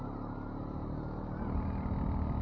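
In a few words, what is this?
ATV engine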